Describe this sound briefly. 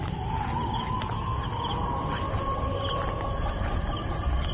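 Crickets trilling steadily, with a faint wavering tone lower down and a few light clicks.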